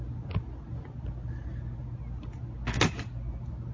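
A steady low hum with a small click about half a second in and a single sharp clack about three seconds in: objects being handled and set down at a metal patio table.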